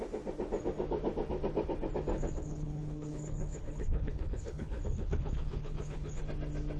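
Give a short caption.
GWR 4500-class small prairie tank steam locomotive working, its rhythmic exhaust beats growing louder.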